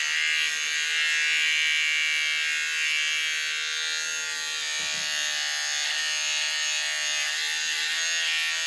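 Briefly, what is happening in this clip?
Electric beard trimmer running steadily, its blades cutting beard stubble as it is drawn along the jaw and neck.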